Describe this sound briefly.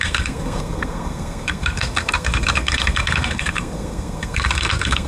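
Typing on a computer keyboard in quick runs of keystrokes broken by short pauses.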